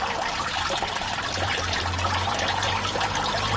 Newington Road, Newcastle upon Tyne, UK - Storm drain and cars, Newington Road
Walking Festival of Sound
13 October 2019
Storm drain, cars, rain/water.
North East England, England, United Kingdom, 13 October 2019